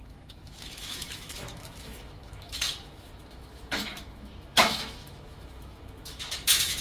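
Laundry being handled at a drying rack: cloth rustling, then a few short sharp snaps and clacks, the loudest about four and a half seconds in, over a steady low hum.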